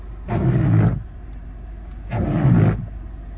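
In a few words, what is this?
car horn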